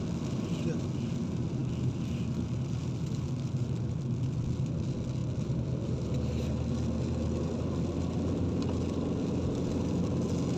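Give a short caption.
Steady low rumble of a car's engine and tyres on a wet road, heard from inside the cabin.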